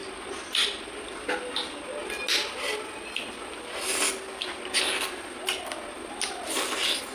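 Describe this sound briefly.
A person eating rice and fish curry by hand, chewing with wet mouth clicks and lip smacks at irregular intervals.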